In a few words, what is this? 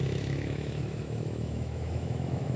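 engine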